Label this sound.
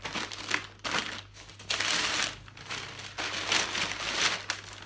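paper wrapping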